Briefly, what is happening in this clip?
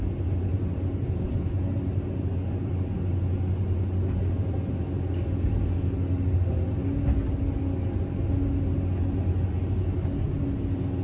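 Caterpillar 320C hydraulic excavator heard from its cab: the diesel engine runs steadily with a deep hum while a higher whine cuts in and out as the boom and bucket are worked, digging soil and loading a dump truck. A few brief knocks stand out.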